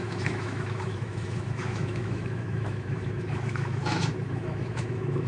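A boat's outboard motor running steadily, with a couple of short knocks or splashes near the end.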